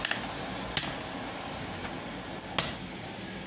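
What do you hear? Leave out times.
Hand hammer forging red-hot iron on an anvil.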